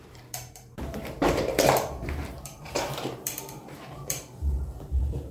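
Spin mop with a round microfibre head wiped across a tiled floor: irregular swishing, rubbing strokes starting about half a second in, with light clicks and knocks. Low thumps come near the end.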